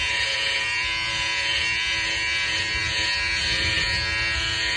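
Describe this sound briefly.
Cordless electric hair clipper buzzing steadily as it is run over a closely cropped scalp, shaving the head.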